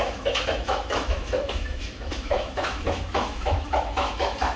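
Irregular light clicks and taps, roughly three or four a second, over a low rumble.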